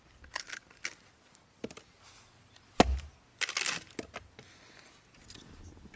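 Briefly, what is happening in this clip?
Split firewood being handled: three loud, sharp wooden knocks with lighter cracks and clatter between them.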